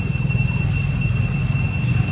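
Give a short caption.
Insects shrilling steadily, a continuous high whine at two pitches, over a low rumble.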